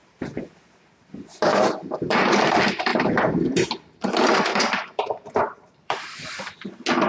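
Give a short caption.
A laptop power adapter brick and its cord being handled and laid across a tabletop.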